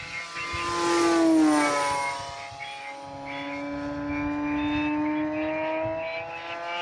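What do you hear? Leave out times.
Nan-models Explorer BF 4 m electric F5J glider making fast low passes.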